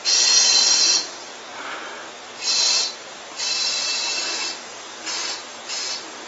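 Compressed air hissing in short bursts through a dial-gauge tire inflator on the inner-tube valve stem of a garden tractor tire, as the tire is brought to about 25 psi. There are about six bursts, two of them about a second long and the rest brief.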